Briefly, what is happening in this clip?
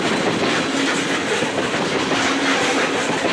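Tank cars of a long freight train rolling past close by: a steady rumble of steel wheels on rail with rhythmic clickety-clack over the rail joints, and a low hum that fades in and out.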